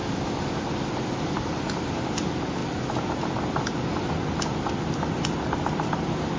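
Steady low background hum, with a scatter of faint, light clicks from about one and a half seconds in until shortly before the end.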